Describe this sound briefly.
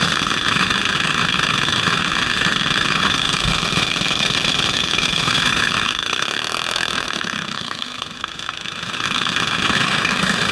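Racing lawn tractor engines idling steadily at close range.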